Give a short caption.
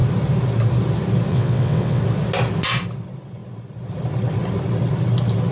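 Lidded wok simmering on a gas stove over a steady low hum, with scattered small ticks.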